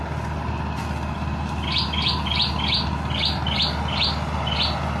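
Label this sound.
bird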